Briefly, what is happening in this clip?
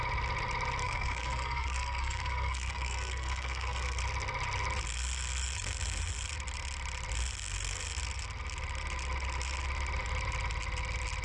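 Go-kart's small engine running while driving on snow. A strong low rumble of wind on the helmet-camera microphone runs underneath.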